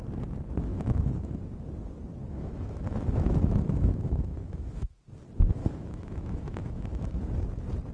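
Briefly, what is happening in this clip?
Soft brush stroked directly over a pair of Behringer C-2 condenser microphones, giving muffled, rumbling swishes that swell and fade in slow, irregular strokes.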